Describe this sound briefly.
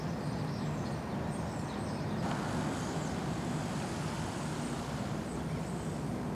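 Steady outdoor background noise with a low rumble, as of distant road traffic. It starts abruptly with a brief low thump.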